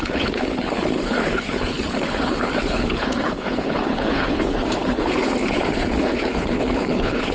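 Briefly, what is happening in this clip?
Mountain bike riding down a rough, rocky singletrack trail: tyres crunching over dirt and rocks, with the bike rattling and many small knocks over a steady low rumble.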